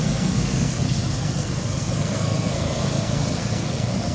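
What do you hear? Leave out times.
Insects buzzing steadily.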